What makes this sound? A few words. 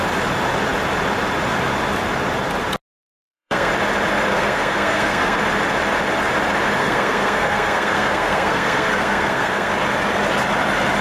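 railway station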